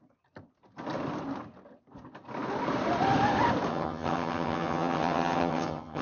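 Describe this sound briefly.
Home-built 3D printed ride-on tank driving over leaf litter.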